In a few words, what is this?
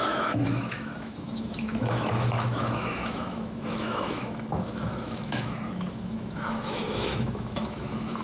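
tableware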